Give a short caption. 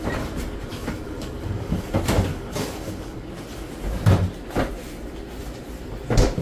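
Scattered knocks and clicks of kitchen work: cookware and cupboards being handled.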